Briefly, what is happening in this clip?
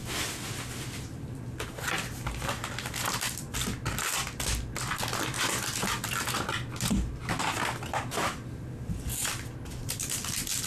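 Foil trading-card pack wrappers crinkling and tearing as packs are opened by hand.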